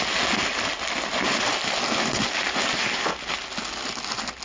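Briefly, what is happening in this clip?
Clear plastic garment bags crinkling and crackling as poly-wrapped clothing bundles are pulled from a stack and handled, with a few sharper crackles among them.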